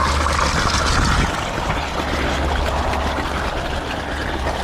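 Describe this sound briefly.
Water pouring from a pipe into a small pond, a steady splashing and trickling, with a low steady hum underneath.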